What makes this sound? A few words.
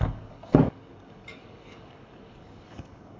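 machine handling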